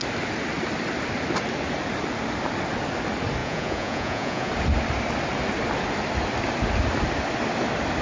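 Steady rushing hiss of the Soča River's flowing water over stones, with a few low thumps about halfway through.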